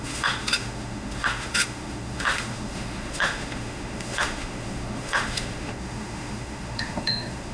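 Kitchen knife slicing a soaked shiitake mushroom on a wooden cutting board: six sharp knocks about a second apart, some followed by a lighter tap. Near the end, a couple of light clinks of chopsticks against a ceramic bowl.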